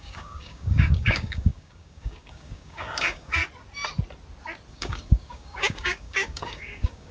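A group of young ducks giving scattered short calls as they move along together, with a few sharp knocks in between.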